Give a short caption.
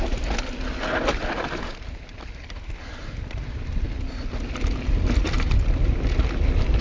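Mountain bike riding over a dry dirt trail: tyres crunching on loose dirt and gravel, with frequent rattles and knocks from the bike and a low rumble of wind on the camera microphone.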